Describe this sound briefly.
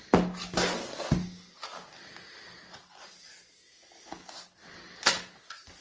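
Cardboard LP mailer being handled and opened by hand: irregular rustling, scraping and knocks of the card.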